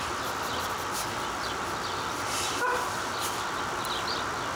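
Steady outdoor background noise with one short, pitched animal call about two and a half seconds in, the loudest sound in the stretch.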